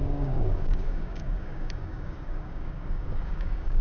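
Mercedes-AMG GLE 53 Coupe's turbocharged inline-six engine accelerating, rising in pitch for the first half second, then running on as a loud low rumble with a couple of sharp cracks.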